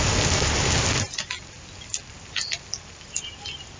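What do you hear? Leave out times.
Chopped onions sizzling in hot oil in a wok while a metal spatula stirs them.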